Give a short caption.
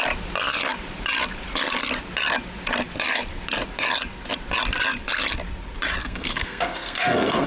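Metal spoon stirring and scraping sauce around a metal frying pan, in quick runs of strokes.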